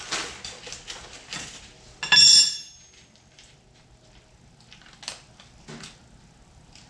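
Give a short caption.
Rustling handling noise.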